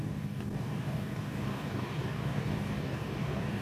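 An engine of construction machinery running steadily at a constant speed, an even low hum.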